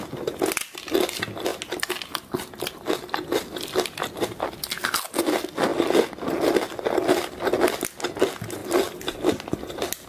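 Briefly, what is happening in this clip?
Pani puri being eaten close to the microphone: crisp hollow fried puri shells cracking and crunching between the teeth, with wet chewing of the spiced-water-soaked filling. Rapid crackling runs on with short pauses between mouthfuls.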